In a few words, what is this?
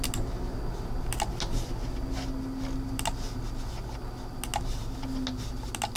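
computer keyboard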